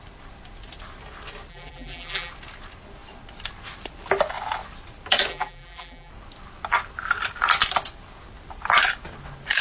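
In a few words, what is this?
hand tools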